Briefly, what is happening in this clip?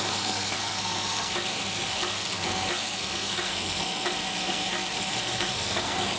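Vibratory bowl feeders running, with plastic clips and steel nails rattling and buzzing as they are shaken round the bowls and along the feed tracks.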